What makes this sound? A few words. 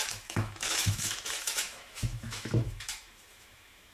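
plastic wrapper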